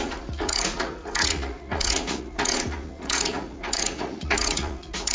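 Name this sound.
ratchet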